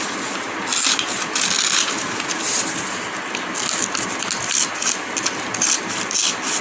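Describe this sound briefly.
Scissors snipping through magazine paper, with the sheet rustling as it is handled, in irregular bursts.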